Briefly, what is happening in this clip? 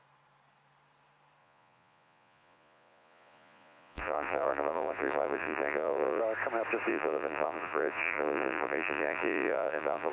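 Aircraft radio transmission heard through the headset intercom.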